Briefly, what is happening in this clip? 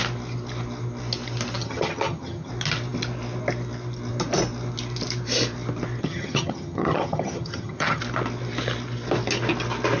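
A knife prying and knocking at oyster shells on a cutting board, mixed with a spoon clinking on a plate: about a dozen sharp clicks and knocks at irregular intervals.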